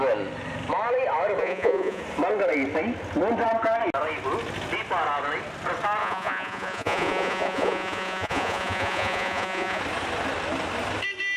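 A voice over a horn loudspeaker on a mini truck, with road vehicle noise. From about six and a half seconds in, a steadier noisy din takes over without a clear voice.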